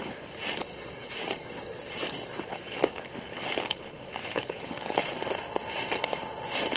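Footsteps crunching and swishing through dry grass at a steady walking pace, about one step every three-quarters of a second, with the stalks crackling and a sharper snap about three seconds in.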